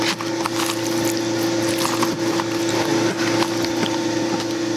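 Wet squishing and scattered light clicks of hands turning seasoned raw chicken pieces in a plastic tub, over a steady low hum.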